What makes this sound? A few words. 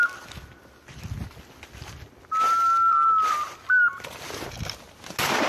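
shotgun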